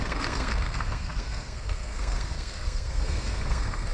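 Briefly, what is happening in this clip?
Mountain bike ridden down a wet trail, heard from a helmet or bike-mounted action camera: loud wind buffeting the microphone and a rushing rumble, with irregular knocks and rattles from the bike over rough ground.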